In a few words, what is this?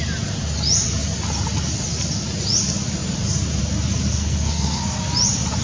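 bird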